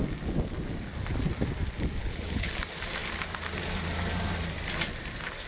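1928 Ford Model A pickup's four-cylinder engine running as the truck drives past, a steady low drone with some uneven low thumps in the first couple of seconds.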